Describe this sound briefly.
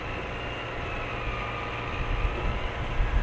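Fishing boat's engine running steadily.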